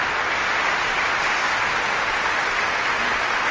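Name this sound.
audience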